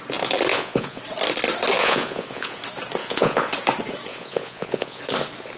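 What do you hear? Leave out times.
Plastic packaging crinkling and tearing as a sealed box is worked open by hand, with scattered clicks.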